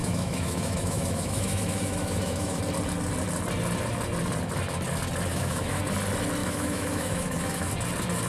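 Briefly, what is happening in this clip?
Pro street 1970 Plymouth 'Cuda's V8 running at low revs, steady and without big revs, as the car rolls slowly away.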